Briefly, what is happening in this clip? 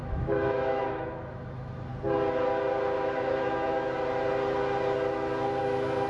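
BNSF diesel locomotive's air horn sounding the grade-crossing signal.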